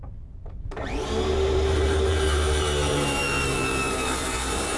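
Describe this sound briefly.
DeWalt cordless circular saw cutting plywood in two long cuts, each starting as the saw comes up to speed.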